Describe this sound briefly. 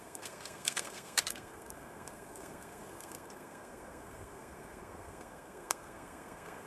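Steady rush of wind through the forest, with scattered clicks and knocks from camp gear and firewood being handled.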